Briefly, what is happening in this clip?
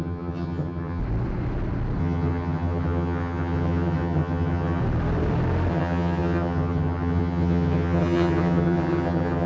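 Semi-trailer truck's diesel engine idling steadily.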